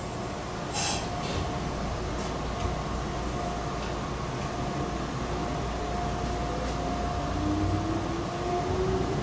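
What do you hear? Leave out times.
Meitetsu 6000 series electric train running, heard from inside.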